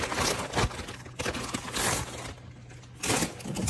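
Packaging crinkling and rustling in irregular bursts as items are unpacked by hand.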